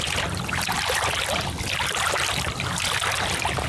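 Footsteps wading through shallow lake water, with irregular splashing and sloshing.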